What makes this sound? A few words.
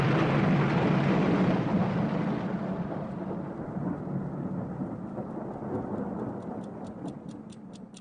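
thunder and clock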